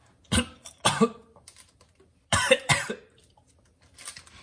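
A man coughing hard on a mouthful of dry ground cinnamon in the cinnamon challenge: two fits of harsh coughs about two seconds apart.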